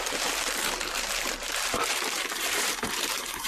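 Packaging crinkling and rustling as hands pull it apart and out of a vinyl record's shipping package, with a few sharper crackles.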